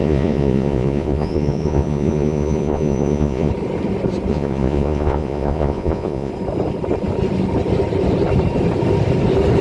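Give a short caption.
1934 English Electric boat tram running along street track.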